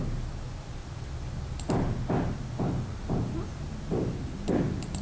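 Computer mouse clicking a few times in short groups, with soft low thuds between the clicks, over a steady low hum of mic or computer noise.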